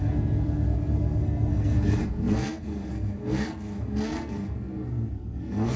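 Old 1960s Suburban truck's engine idling, then revved in several short blips as the truck pulls away, the exhaust pitch rising and falling with each blip.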